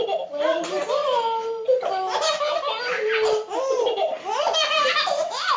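A baby laughing in a near-continuous string of laughs.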